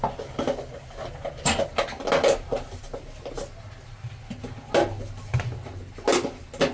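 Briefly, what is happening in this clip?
Irregular plastic and metal clicks and knocks as a round plastic light fixture is handled and screwed onto a tiled bathroom wall.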